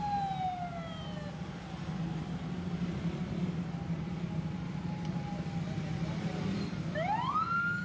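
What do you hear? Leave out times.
Vehicle sirens in a moving motorcade, wailing in slow sweeps.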